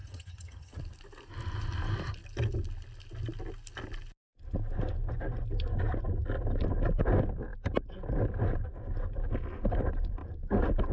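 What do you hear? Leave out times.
Underwater camera sound of water gurgling and rushing around the housing as a diver moves, with a deep rumble and many scattered clicks and knocks.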